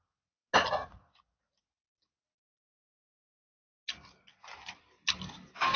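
A person eating close to the microphone: short irregular chewing and mouth noises, one about half a second in, then several more after a silent stretch of a few seconds.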